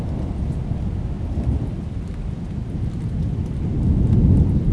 Poznan, balcony - continuous thunder
a continues artillery of thunderstorms, rolling ceaselessly for an entire evening, fading in and out, triggering car alarms
Poznan, Poland, 12 July 2012